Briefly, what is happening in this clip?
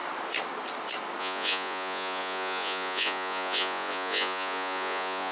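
Cigarette lighter struck again and again: seven sharp clicks at uneven intervals over a faint steady hiss.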